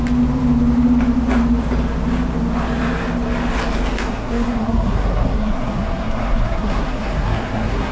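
A rotary cutter rolling along a metal straight edge, slicing through several folded layers of a cotton bed sheet on a glass board, with a few faint clicks. A steady low hum runs underneath.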